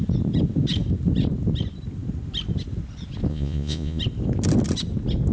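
Black-naped terns calling: a rapid series of short, sharp, high calls, roughly two a second, over a steady low rumble.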